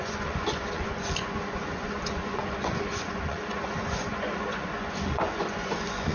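Soft wet squishing of fingers mixing rice and curry on steel plates, with chewing and light scattered clicks over a faint steady hum; one sharper click near the end.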